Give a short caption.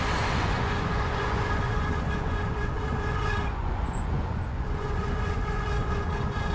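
Steady rumbling running noise of a moving vehicle, with a faint whine that comes and goes.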